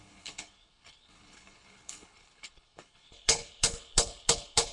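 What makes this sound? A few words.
insects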